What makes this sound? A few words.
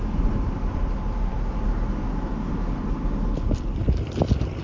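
horse hooves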